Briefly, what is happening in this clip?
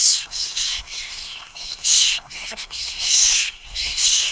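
European starling fledglings calling: a dense stream of harsh, raspy begging calls, many in quick succession and overlapping.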